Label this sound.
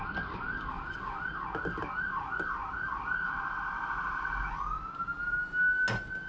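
siren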